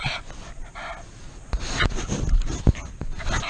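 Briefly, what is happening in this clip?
A pug panting close up against the microphone, its face pressed to the phone, with a few knocks as it bumps the camera.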